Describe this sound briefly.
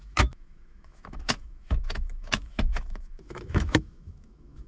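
Clicks, snaps and short sliding or rustling sounds of a Mercedes C-Class's center-console lids and storage covers being opened and shut by hand.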